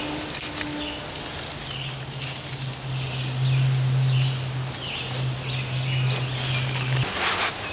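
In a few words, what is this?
birds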